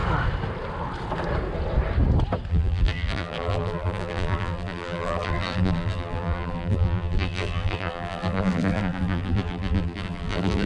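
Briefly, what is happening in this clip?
Strong wind buffeting the microphone on a small boat in rough water, with scattered knocks and clatters on the deck.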